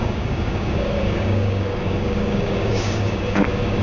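Boeing 737-900 flight deck in the initial climb after takeoff: a steady rumble of engines and airflow, with steady humming tones. A sharp click sounds about three and a half seconds in.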